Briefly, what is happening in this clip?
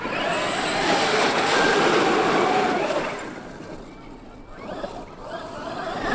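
Traxxas X-Maxx brushless electric RC monster truck driven through standing water, its motor whining over the hiss of spray.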